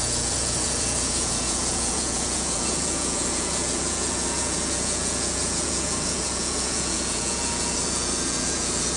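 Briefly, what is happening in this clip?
Electric band sawmill running with its blade sawing through a log.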